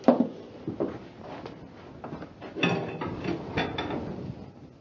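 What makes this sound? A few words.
power tool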